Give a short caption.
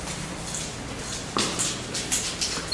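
Basset hound walking on a hard tiled hallway floor.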